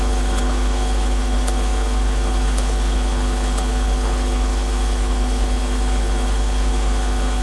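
Steady low electrical hum, mains hum picked up by the recording microphone, with a few faint clicks about a second apart in the first half.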